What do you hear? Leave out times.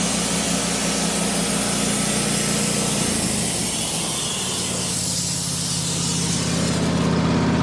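Wood-Mizer LT15 portable sawmill's gas engine running with the band blade sawing through a black locust log, a dense hiss over the engine.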